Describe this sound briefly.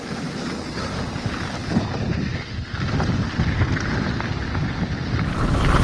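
Wind buffeting an action camera's microphone, mixed with mountain bike tyres rolling over a dirt and gravel trail during a fast descent.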